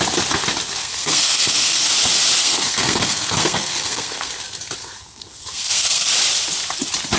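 Rustling in two swells with a scattered patter of small hits on a large plastic tarp held stretched beneath a tree.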